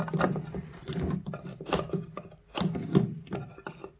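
Metal-cased LED power module being handled against a plastic headlight housing: irregular scraping, knocking and clicking as it is pushed toward its mounting spot.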